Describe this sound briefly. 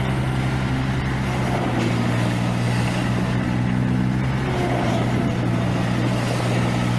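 Kubota D782 three-cylinder diesel engine of a ZD221 zero-turn mower running steadily.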